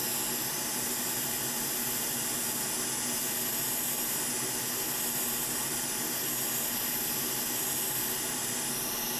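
Hot air rework station blowing a steady hiss of hot air onto a flux-covered chip to heat its solder for desoldering.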